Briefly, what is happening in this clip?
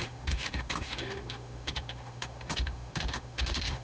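Typing on a computer keyboard: irregular bursts of key clicks with short pauses between them.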